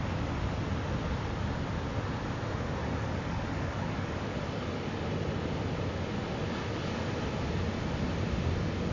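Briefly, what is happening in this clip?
Ocean surf breaking and washing ashore.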